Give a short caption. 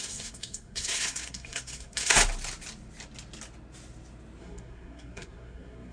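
Foil wrapper of a Topps Marvel Chrome trading-card pack being torn open and crinkled by hand.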